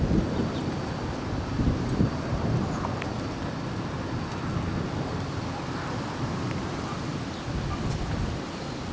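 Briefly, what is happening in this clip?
Gusty storm wind buffeting the camera microphone.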